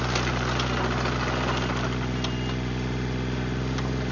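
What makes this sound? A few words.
excavator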